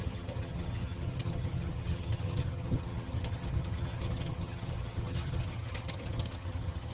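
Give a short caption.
Pancakes frying in oil in a nonstick pan: a steady sizzle with fine crackling, and a spatula now and then scraping under them.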